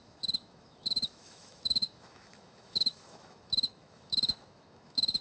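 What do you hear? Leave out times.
Cricket chirping.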